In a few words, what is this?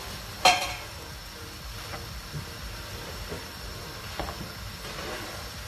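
frying pan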